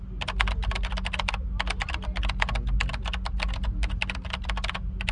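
A rapid, uneven run of light clicks like typing on a keyboard, pausing briefly twice, over a steady low hum.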